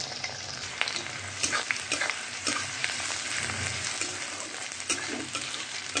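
Finely chopped onions sizzling in hot oil just after being tipped into the pan, with a steady hiss and short sharp clicks of a spoon stirring against the pan.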